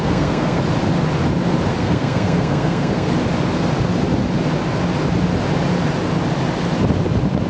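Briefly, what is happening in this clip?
Wind buffeting the microphone on a moving ferry's open deck, over the rush of sea water along the hull and a steady low drone from the ship.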